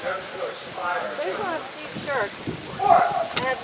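Hoofbeats of a harness horse trotting past, pulling a four-wheeled carriage over arena sand, with people talking in the background.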